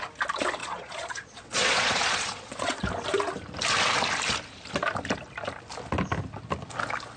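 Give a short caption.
Water pouring and splashing in bowls and a basin as fish is rinsed, in bursts.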